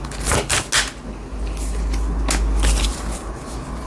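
A deck of oracle cards shuffled by hand, the cards slapping and riffling against each other, with a few sharp snaps about half a second to a second in, then softer rustling.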